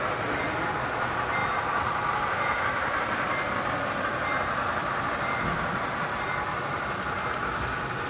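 HO scale model diesel locomotives running along the layout track: a steady rolling whir of motors and wheels on rail, growing slightly fainter near the end as the consist moves away.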